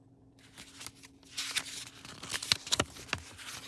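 Pages of a picture book being turned: paper rustling with a few sharp flicks, starting about one and a half seconds in and ending shortly before the end.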